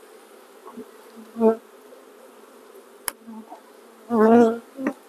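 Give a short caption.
Honey bees buzzing at an open hive: a steady hum.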